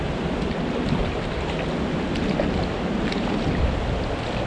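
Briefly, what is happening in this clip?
Steady rush of creek water running over a shallow riffle, with some wind on the microphone.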